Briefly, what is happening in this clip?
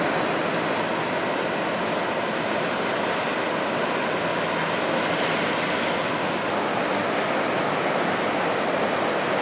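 Steady rushing noise of the container ship MSC Nuria passing close by, its bow wave and the water churning along its hull, with a faint low hum from the ship.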